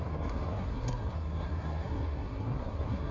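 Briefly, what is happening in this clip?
Honda ST1300 Pan European motorcycle riding at a steady speed: its V4 engine running evenly under a constant low rumble of wind and road noise, picked up at the rear of the bike.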